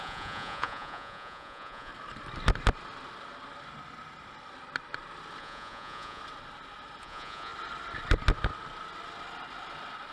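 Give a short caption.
Go-kart engine running on track, its pitch rising and falling with the kart's speed through the corners, heard from onboard.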